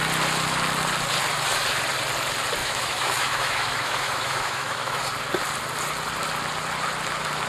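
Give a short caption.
Eels in sauce sizzling and bubbling in a wok as leafy greens are added and stirred in with a spatula: a steady hiss, with a low hum beneath it and a few light knocks.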